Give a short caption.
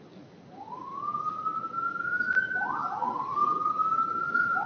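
Emergency vehicle siren wailing.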